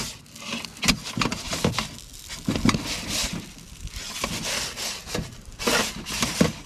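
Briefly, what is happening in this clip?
Metal pizza peels scraping and rubbing against the pizza stone and the oven mouth as the pizza is slid, turned and lifted: a long run of irregular short scrapes and knocks.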